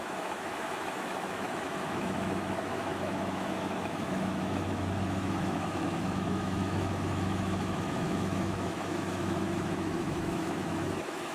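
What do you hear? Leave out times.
Diesel engine of a Kubota crawler rice combine harvester running steadily as the machine travels across the field.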